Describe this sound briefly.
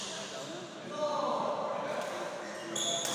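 A badminton rally in a sports hall: sharp racket strikes on the shuttlecock and players' footfalls on the court, echoing in the hall. Voices call out throughout.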